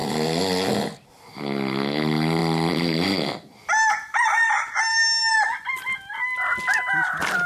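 Rooster crowing: a run of long, drawn-out calls.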